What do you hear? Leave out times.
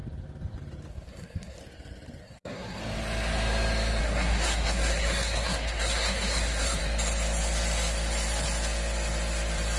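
A few scattered knocks and clicks of hand work.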